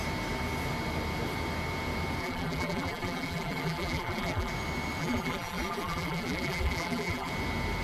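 Double-deck electric train standing at the platform, its onboard equipment running with a steady low hum and a constant high whine.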